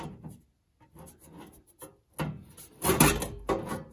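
Sheet-metal panel being handled and held up against the firewall: scattered knocks and scraping, with a louder clatter about three seconds in.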